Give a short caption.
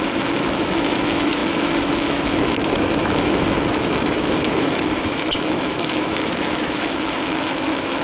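Bicycle rolling along an asphalt path: a steady rush of tyre and wind noise, with the ratchet-like ticking of the freewheel and a few sharp clicks from the bike.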